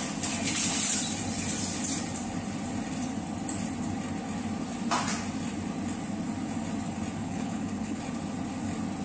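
A steady low hum from a running fan or appliance, with light clinks of a stainless steel cooking pot being handled, the sharpest about five seconds in.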